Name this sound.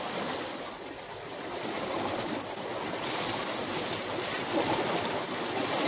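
waves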